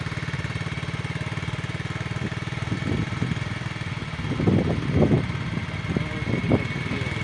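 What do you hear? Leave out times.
A vehicle engine running steadily at an even speed while the vehicle drives along a dirt track. Gusts of wind rumble on the microphone now and then.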